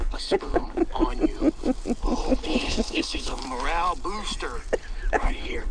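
Men laughing, in quick repeated pulses of voice with no words.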